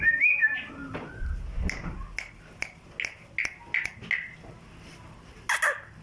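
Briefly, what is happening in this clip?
Caged myna calling: short whistled notes sliding up and down.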